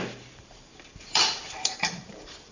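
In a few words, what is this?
cable bracket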